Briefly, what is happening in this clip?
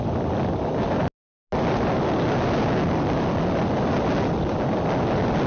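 Strong wind buffeting an outdoor nest-cam microphone: a steady, heavy rushing noise.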